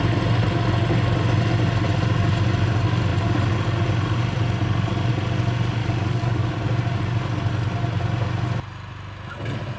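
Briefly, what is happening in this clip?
Snowblower engine running steadily while throwing snow.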